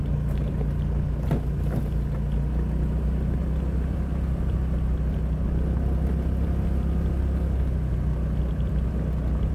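Honda PCX scooter's single-cylinder four-stroke engine running steadily under way, with a brief knock about a second in.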